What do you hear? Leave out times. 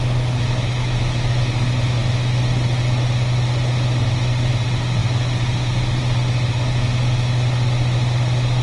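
Beriev Be-103 seaplane's twin Continental IO-360 piston engines and propellers running steadily in cruise flight, a constant low hum under heavy wind rush over an outside-mounted microphone.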